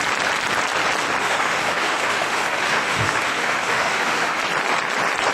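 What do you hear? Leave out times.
Audience applauding: dense, steady clapping that starts suddenly and holds at an even level.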